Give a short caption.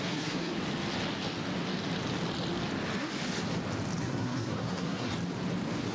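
NASCAR stock car V8 engines running after being started, a loud steady rumble.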